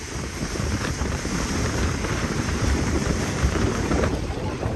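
Wind buffeting the microphone: a steady rushing noise with low rumble.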